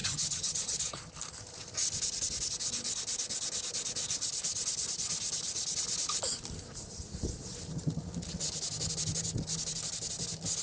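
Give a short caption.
Hand block-sanding a guide-coated painted body panel on a 1952 VW barn door bus.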